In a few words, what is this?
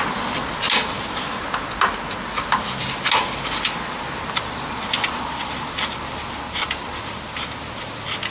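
hand tool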